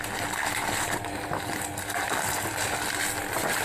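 Clear plastic shrink-wrap crinkling in the hands as it is peeled off a phone's retail box: a string of irregular crackles.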